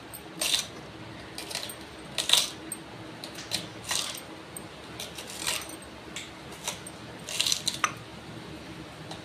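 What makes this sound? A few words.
knife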